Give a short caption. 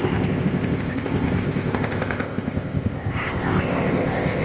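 Loud, steady drone of heavy military engines running, with crowd voices mixed in.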